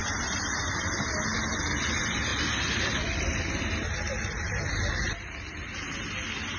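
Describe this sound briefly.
Beef fajitas with peppers and onions sizzling on a hot skillet plate: a steady hiss that steps up or down in level a few times.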